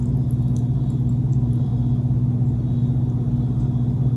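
A steady low hum that holds one even pitch throughout.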